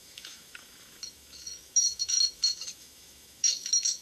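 Steel transmission parts on a Borg-Warner T-10 mainshaft clinking and ringing against each other as they are handled and slid on. A cluster of light metallic clinks comes about two seconds in, and another near the end.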